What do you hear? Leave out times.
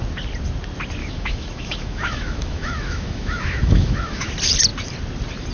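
A flock of European starlings feeding close to the microphone.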